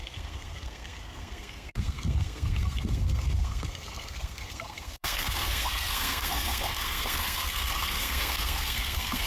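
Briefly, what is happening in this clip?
Outdoor ambient noise from a series of short takes, changing abruptly several times.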